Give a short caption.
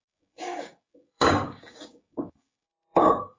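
Chef's knife cutting peeled raw potatoes on a plastic cutting board.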